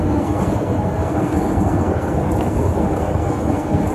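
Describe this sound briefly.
Tractor-trailer cab interior while cruising on the highway: steady engine drone and road noise.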